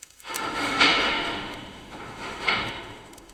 Polesie, Łódź Kaliska, Polska - lightning rod water tower
zoom h4n, contact microphone, Field recording of the urban ecology collaborative project with John Grzinich organized by the Museum of Art in Lodz